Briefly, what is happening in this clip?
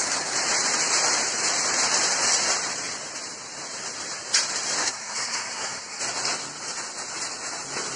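Heavy storm rain pouring down.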